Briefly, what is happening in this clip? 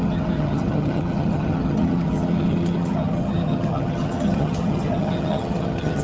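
Interior sound of a Mercedes-Benz Citaro G articulated city bus under way: a steady engine and road drone with a deep rumble that shifts in level a few times as the bus drives on, and light rattles and clicks from the cabin.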